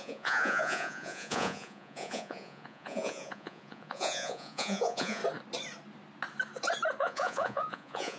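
A man coughing hard in repeated fits, ending in a quick run of throaty, rasping coughs near the end.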